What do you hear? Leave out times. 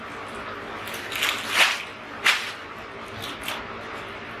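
Plastic packaging crinkling and rustling as packets of balloons and a thin foil packet are handled, with a few sharper crackles.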